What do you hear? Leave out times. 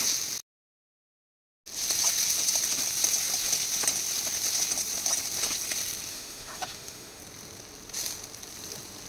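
Potato filling frying in an iron kadai: a steady sizzle with a spatula stirring and scraping against the pan, growing louder in stretches and giving a few sharp clicks.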